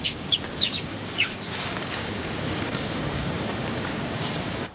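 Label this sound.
animal calls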